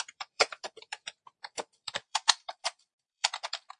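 Typing on a computer keyboard: a quick, irregular run of key clicks with a brief pause a little after three seconds in.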